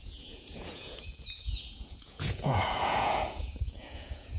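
A songbird gives a quick run of four short, falling high notes. About two and a half seconds in comes a short, louder breathy sound, like an exhale, while the bass is being unhooked.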